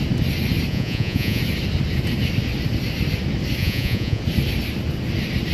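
Wood fire burning in a titanium tent stove: a steady low rumble, with a higher hiss that swells and fades about once a second.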